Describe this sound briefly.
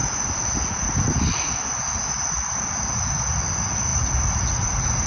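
Steady chorus of crickets, one continuous high trill, over a low rumble with a few short knocks from wind and handling on the microphone.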